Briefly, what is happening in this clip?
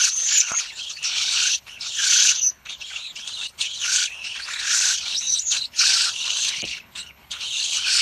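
Blackbird nestlings begging for food.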